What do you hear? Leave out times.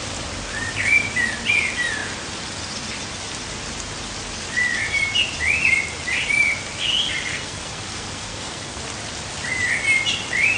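Light rain falling steadily.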